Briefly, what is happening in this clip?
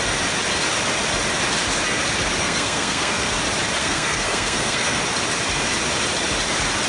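Roller conveyor lines running, with a steady rumbling, rattling noise of plastic crates rolling over the metal rollers.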